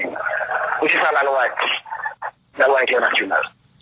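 Speech heard over a telephone line, narrow and thin-sounding: a recorded phone voice message being played back.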